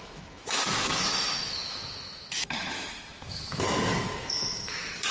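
Badminton rally: rackets strike the shuttlecock about five times, roughly every one to two seconds, each a sharp hit that echoes in the hall. Brief high squeaks come in between.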